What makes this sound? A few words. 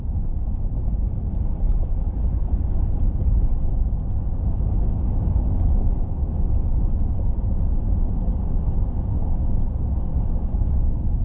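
car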